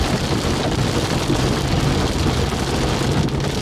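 Heavy rain hitting a car in a steady loud hiss, over a low, steady hum from the vehicle.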